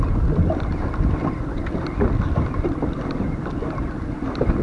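Wind buffeting the microphone in a steady low rumble over open sea, with faint scattered small ticks.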